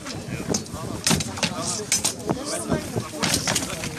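Reenactment combat blows striking wooden round shields: about eight sharp knocks, several coming in quick pairs and threes, over crowd chatter.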